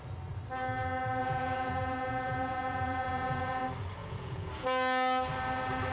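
Truck air horn sounding a steady blast of about three seconds, then a shorter, louder blast about five seconds in, over the low rumble of diesel truck engines passing by.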